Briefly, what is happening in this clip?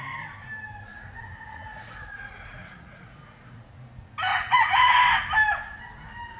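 Roosters crowing.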